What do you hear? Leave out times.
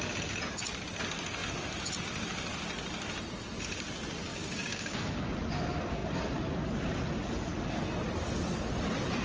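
Factory assembly-floor din: steady machinery noise with occasional clanks of metal and tools, and indistinct voices.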